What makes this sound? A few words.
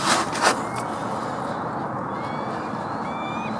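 bird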